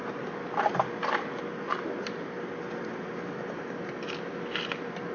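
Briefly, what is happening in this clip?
Metal hand tools clinking and rattling in short scattered bursts as someone rummages through a large tool bag, over a faint steady hum.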